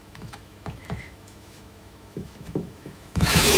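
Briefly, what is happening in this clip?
Scattered light clicks and taps of a clear plastic ruler and rotary cutter being positioned on a cutting mat.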